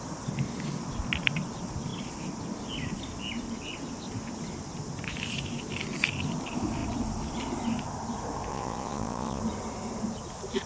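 Steady high-pitched insect chorus over a low rumble, with a few faint chirps and some small clicks and rustles of rocks being handled in the hand.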